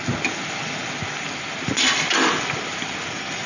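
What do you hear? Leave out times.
Sel roti deep-frying in hot oil in an iron kadai: a faint steady sizzle.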